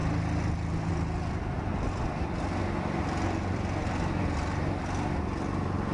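Coot ATV's engine running steadily under way, a low, even engine drone.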